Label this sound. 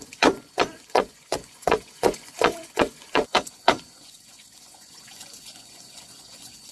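knife chopping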